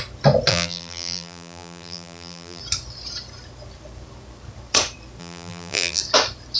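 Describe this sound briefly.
Small scissors snipping through fabric to cut open a sewn buttonhole: several sharp snips at irregular intervals, with faint rustles between them.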